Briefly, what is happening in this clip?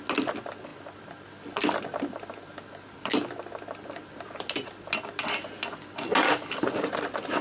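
Irregular metal clicks and clinks of hand tools on the crankcase bolts of a Motobécane AV89 moped engine as the bolts are tightened.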